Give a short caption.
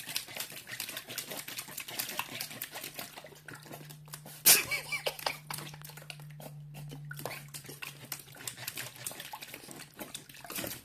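Schipperke puppy splashing water in a plastic tub with its paws and mouth, dense splashing with a couple of sharp knocks against the plastic.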